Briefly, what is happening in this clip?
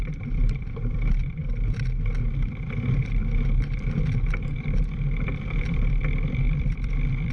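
Mountain bike ridden fast over a dirt trail, heard through a camera mounted on the fork: a loud, steady rumble of wind and tyre vibration with frequent small knocks and rattles from the bumps.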